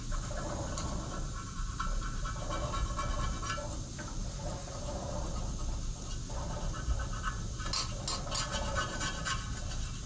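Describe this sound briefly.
Steady water-like rushing, with scattered knocks and clinks of metal pots and bowls being handled.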